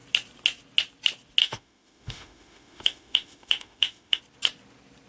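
Fingers snapping in an even rhythm, about three snaps a second: six snaps, a short pause with a soft thump, then six more.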